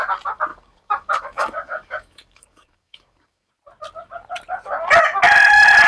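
Chickens clucking in quick runs of short notes with brief pauses, then a loud, drawn-out rooster crow starting about five seconds in.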